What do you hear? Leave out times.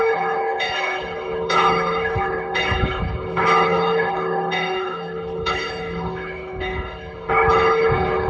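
Full peal (plenum) of a church tower's three swinging bells, probably cast by the local Mari foundry.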